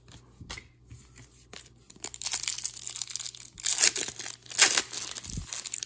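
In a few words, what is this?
card pack wrapper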